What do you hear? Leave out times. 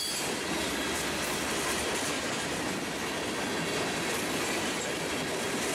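Freight train passing a grade crossing.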